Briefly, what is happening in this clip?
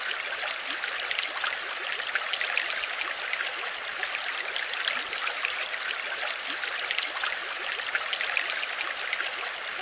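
Aquarium water bubbling steadily, a dense fine crackle of small air bubbles and splashes at the surface.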